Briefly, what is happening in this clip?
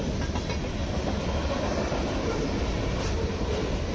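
Manifest freight train rolling past close by: a loud, steady rumble and rattle of steel wheels on the rails as covered hoppers and tank cars go by, with occasional clacks.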